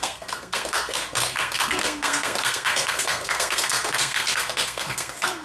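A small group of people applauding by hand. The clapping is quick and irregular, starts a little under a second in, and stops just before the end.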